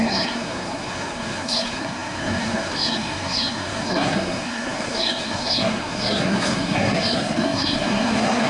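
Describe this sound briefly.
Labrie Automizer side-loading garbage truck on a Peterbilt chassis, its engine running as it works its route and moves slowly forward.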